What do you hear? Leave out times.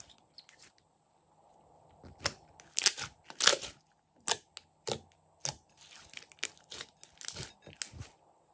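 Pink glitter slime squeezed and kneaded by hand, giving bursts of sharp wet clicks and crackles in clusters with short pauses between them.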